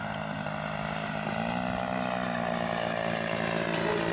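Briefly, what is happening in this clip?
Single gas engine and propeller of a large radio-controlled Extra 300L aerobatic plane (111cc) flying overhead.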